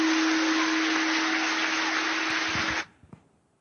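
Audience applauding in a hall over a steady low hum, cut off suddenly about three seconds in, then near silence.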